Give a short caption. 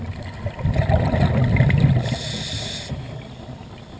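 Scuba diver breathing through a regulator underwater.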